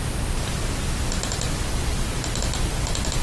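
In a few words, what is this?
computer clicks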